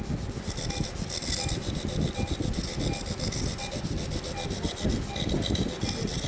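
Irregular low rubbing and crackling noise throughout, with faint short beeps repeating about twice a second.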